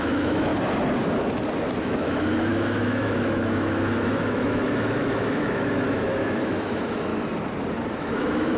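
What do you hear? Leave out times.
Heavy diesel engines of a Caterpillar 992C wheel loader and a Cat 777 haul truck running loud and steady. The engine note rises and falls as the loader dumps, reverses and drives its bucket into the rock pile.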